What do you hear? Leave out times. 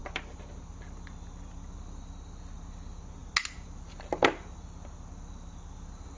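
Small plastic housing of a USB-C to 3.5 mm headphone adapter being pried apart by hand: a few faint clicks.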